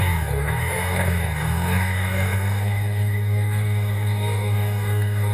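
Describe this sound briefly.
Engine of an off-road vehicle being driven over sand.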